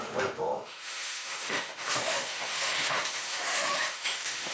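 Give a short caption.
A cardboard shipping box being opened by hand: irregular tearing, scraping and crackling of cardboard, tape and paper packaging in bursts.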